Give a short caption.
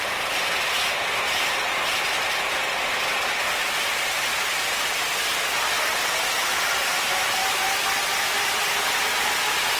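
Tractor engine running steadily under load, driving a Wirax 1.65 m rotary drum mower through the PTO as it cuts grass. This is the mower's test cut after a repair of its belts and drum bearings.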